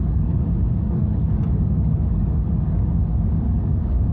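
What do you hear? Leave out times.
Steady road noise heard from inside a vehicle's cabin at motorway speed: an even, low rumble of tyres and engine.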